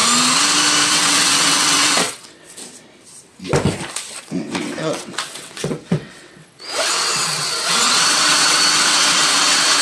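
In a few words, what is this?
cordless drill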